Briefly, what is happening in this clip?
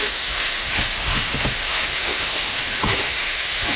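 Shaved chip steak with onions and mushrooms sizzling in a hot wok, with a steady hiss. A wooden spurtle scrapes and knocks against the wok now and then as the food is stirred.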